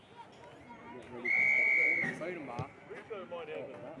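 A referee's whistle: one steady blast of just under a second, about one and a half seconds in, signalling the kick-off, over spectators' chatter.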